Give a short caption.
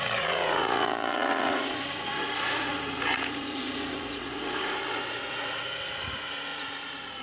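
Radio-controlled model helicopter in flight.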